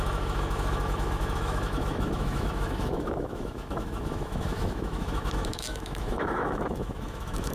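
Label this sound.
snowmobile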